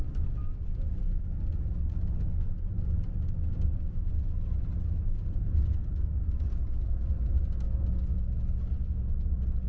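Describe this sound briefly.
Steady low rumble of a coach's engine and road noise, heard from inside the moving bus.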